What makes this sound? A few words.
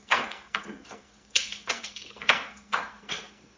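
dog crate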